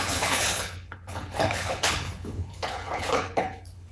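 Irregular rustling and light knocks from objects being handled, in three or four uneven bursts.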